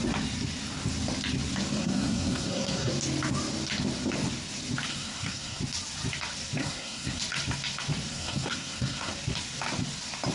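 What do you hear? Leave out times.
Charoli (chironji) seeds sizzling as they fry in ghee in a metal kadai on a low flame, with a steady hiss. A perforated metal spatula scrapes and clicks against the pan as they are stirred.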